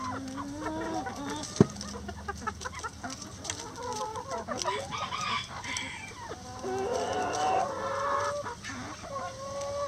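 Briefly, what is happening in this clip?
A flock of hens clucking and calling over one another as they feed, with a few sharp taps among the calls.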